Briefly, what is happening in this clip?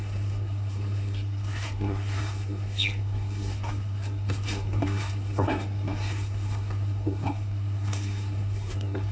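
Hands kneading and shaping bread dough on a countertop.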